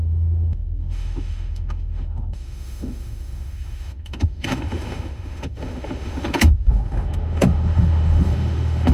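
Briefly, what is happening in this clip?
Inside the cabin of a Mercedes-Maybach GLS 600 with the twin-turbo V8 started: a steady low hum runs throughout. Over it come stretches of electric motors whirring from the power window and seat adjustment, and a string of sharp clicks and taps from buttons and switches being pressed.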